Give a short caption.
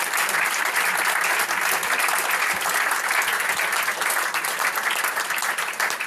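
Audience applause.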